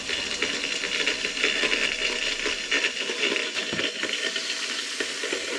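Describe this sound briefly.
Brushless washing machine motor running.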